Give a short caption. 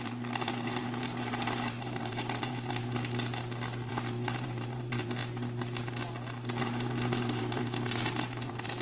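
Pole-mounted electrical transformer arcing: a steady low electrical buzz with irregular crackling throughout, the sound of a sustained fault arc at the pole.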